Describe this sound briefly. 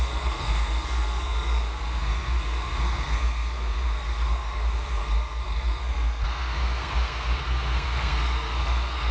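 Steady, loud rumble and rush of a fighter jet's engine and airflow heard inside the cockpit.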